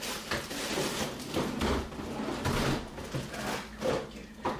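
Rummaging in a refrigerator's pull-out freezer drawer: frozen packages and the wire basket knock and clatter, with several sharp knocks, the loudest about one and a half and two and a half seconds in.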